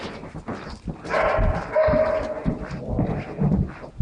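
A dog vocalising: one drawn-out pitched call of about a second, starting a little over a second in. Scattered footsteps on a hard floor run under it.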